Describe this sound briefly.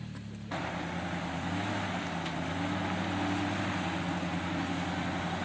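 Off-road 4WD engine labouring up a steep, rutted dirt climb.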